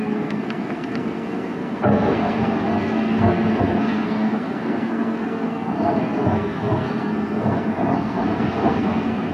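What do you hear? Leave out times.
Liebherr R 9350 mining excavator's engine running with a steady drone as the front shovel digs.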